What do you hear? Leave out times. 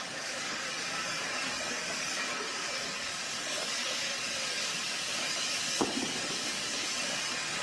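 'Short Stack' ground fountain firework spraying sparks with a loud, steady hiss.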